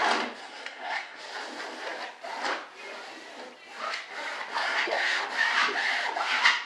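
Repeated rubbing strokes as fiberglass cloth is pressed and worked down onto tacky resin in a wing mold. The strokes stop about six and a half seconds in.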